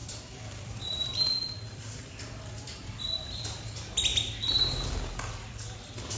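Domestic canaries in an aviary giving several short, high single-note calls, with scattered soft clicks and wing flutters as birds hop and flap between perches.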